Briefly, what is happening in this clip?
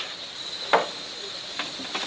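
Hollow bamboo poles knocking and clattering in scattered bursts as they are handled and laid across a bamboo roof frame, over a steady faint high-pitched whine.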